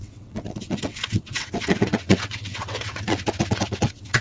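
Scissors cutting through a brown paper sewing pattern along a curved line: a quick, uneven run of short, crisp snips.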